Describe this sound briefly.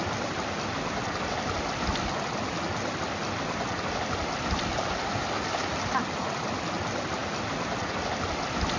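Steady rushing of running water, even and unbroken.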